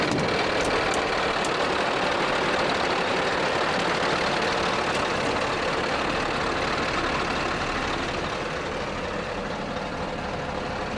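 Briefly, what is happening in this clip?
Scania R560's V8 diesel engine idling steadily.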